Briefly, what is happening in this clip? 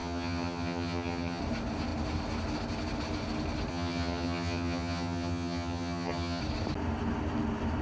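Steady rumbling of a gas burner heating a closed aluminium pressure cooker while it builds up steam pressure, its whistle weight still seated.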